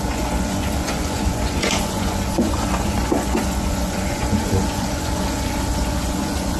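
Fish-fry-breaded pork chops frying in hot oil in an electric deep fryer, a steady bubbling sizzle. A few short clicks and knocks come between about two and three and a half seconds in.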